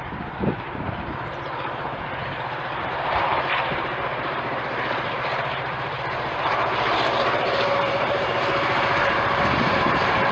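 DSB MY 1135, a NOHAB-built MY class diesel-electric locomotive, approaching with its EMD two-stroke V16 diesel engine running steadily and growing louder as it nears. A steady whine joins about seven and a half seconds in.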